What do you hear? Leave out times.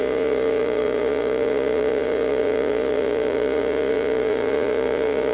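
Steady, unchanging machine hum made of a few strong even tones, with a faint hiss above it.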